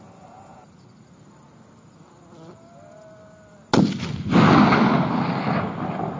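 A single rifle shot about four seconds in: one sharp crack, followed by about two seconds of echo that swells and then fades.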